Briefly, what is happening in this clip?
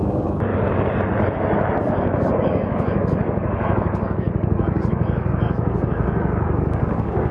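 Helicopter rotor beating with a rapid, even chop.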